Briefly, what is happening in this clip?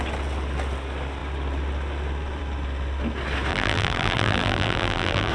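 Bobcat T590 compact track loader's diesel engine running steadily with a deep hum as the machine drives and turns.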